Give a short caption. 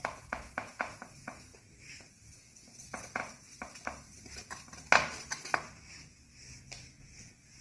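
Cotton wad rubbing and buffing polish off a steel vehicle part, with irregular light clicks and knocks as the metal part is handled.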